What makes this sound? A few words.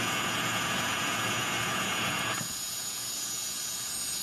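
radio receiver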